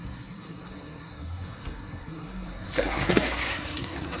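A hooked striped bass thrashing and splashing at the surface as it is pulled from the water, starting about three seconds in, with a sharp splash near the end. A low steady hum runs underneath before it.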